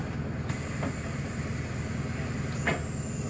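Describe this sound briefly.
A VDL Citea 12 m city bus driving between stops, heard from inside: a steady low drivetrain rumble with scattered short knocks and rattles.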